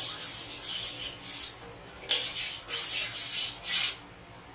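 Metal spoon stirring sugar and water in a stainless-steel pot, scraping across the bottom in a series of strokes while the sugar is still melting into syrup; the scraping stops shortly before the end.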